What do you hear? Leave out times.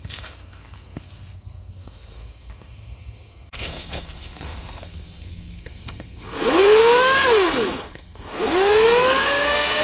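Ego 56-volt 16-inch brushless chainsaw.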